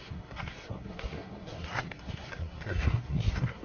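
Footsteps on a rough stone-paved street with outdoor background noise, then a man's voice saying "okay" near the end.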